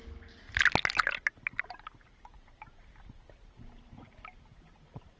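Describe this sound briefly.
Scuba diver breathing on a regulator, heard underwater.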